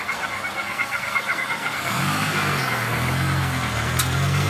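A siren yelps in a fast, repeating warble throughout. From about two seconds in, it is joined by the louder note of a Honda Civic's four-cylinder engine driving slowly past, its pitch rising and then levelling off.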